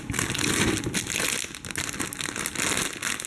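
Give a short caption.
Clear plastic packet of cotton embroidery floss skeins crinkling as it is handled, in irregular crackles.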